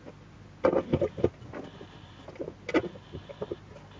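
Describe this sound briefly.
Hands fitting a wiring harness and its connectors to a metal car heater blower housing: scattered small clicks and light knocks of wire, plug and fingers against the housing.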